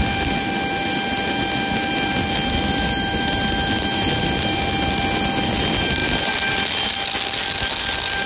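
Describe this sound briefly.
Embraer jet's auxiliary power unit running with a steady high whine made of several held pitches, over a low rushing noise.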